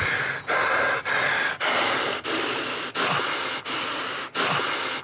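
A man panting hard: rapid, heavy breaths in and out, about one every half second to two-thirds of a second. A few carry a faint voiced groan.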